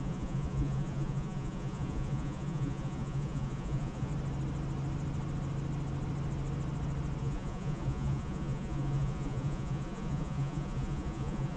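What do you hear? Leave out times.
Helicopter in flight: a loud, steady drone of engine and rotors with a strong low hum.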